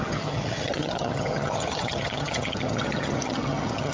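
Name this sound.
water splash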